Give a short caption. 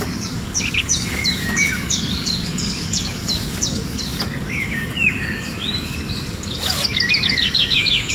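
Songbirds chirping and singing, with several fast trills, over a soft background hiss.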